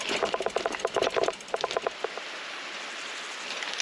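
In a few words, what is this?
bicycle freewheel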